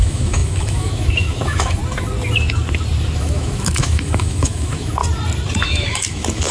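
Outdoor ambience in a bamboo grove: a low rumble, a few short faint bird chirps and scattered clicks and rustles, with a louder cluster of rustling clicks near the end.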